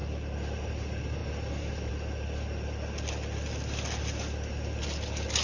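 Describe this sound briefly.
A steady low hum throughout.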